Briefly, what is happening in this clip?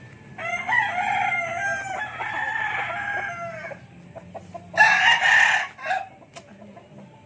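Rooster crowing.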